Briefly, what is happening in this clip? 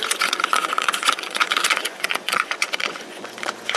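Plastic airbox being wiggled back and forth out of a Volvo C30's engine bay by hand: a string of scrapes, knocks and rattles of hard plastic rubbing against surrounding parts.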